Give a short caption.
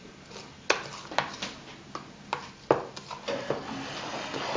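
Metal spoon stirring food in a dish, knocking and scraping against it in irregular clinks.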